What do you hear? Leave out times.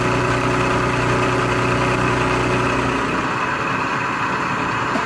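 Milling machine running steadily.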